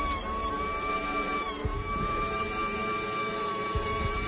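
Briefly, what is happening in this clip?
Small pen-style rotary tool spinning up quickly to a steady high whine while drilling a hole through a plastic model hull.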